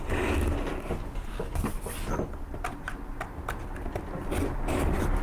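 A small blade cutting the packing tape on a cardboard shipping box, with irregular light ticks, scratches and taps on the cardboard.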